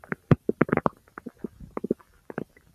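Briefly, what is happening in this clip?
Large-intestine gurgling: a rapid, irregular run of short pops and gurgles.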